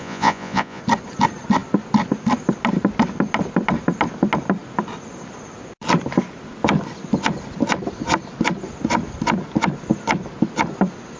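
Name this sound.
knife chopping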